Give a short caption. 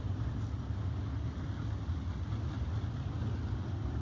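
Dirt track race cars running laps on the oval: a steady engine noise.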